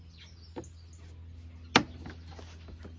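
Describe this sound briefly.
Range Rover L322's carpeted boot floor panel being handled and pulled out of the boot.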